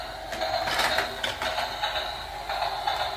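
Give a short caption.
Battery-powered plastic toy train's motor and gears whirring as it drives along.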